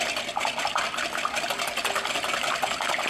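Wire whisk beating eggs in a glass mixing bowl: steady sloshing of the liquid egg, with many light ticks of the metal tines against the glass.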